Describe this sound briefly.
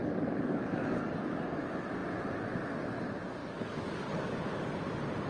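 Sea surf breaking and washing onto a pebble beach, swelling and easing, with wind rumbling on the microphone.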